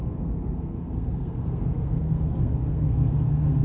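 Steady low rumble of engine and road noise heard inside a moving vehicle's cabin in slow traffic, with a hum that grows slightly louder in the second half.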